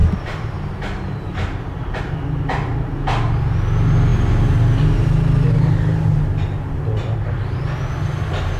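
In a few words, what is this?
background rumble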